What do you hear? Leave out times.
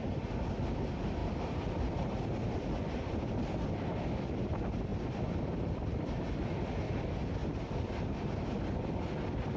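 A passenger train running on the track: a steady, loud noise of wheels and carriage, deepest in the low end, with no let-up.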